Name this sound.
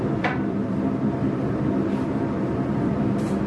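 machine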